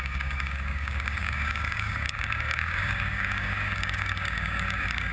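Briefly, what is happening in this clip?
Snowmobile engine running at speed, its note shifting up and down, picked up by a camera mounted on the sled.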